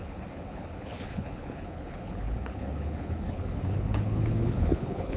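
Low rumble of a motor vehicle going by on the road, growing louder from about two and a half seconds in.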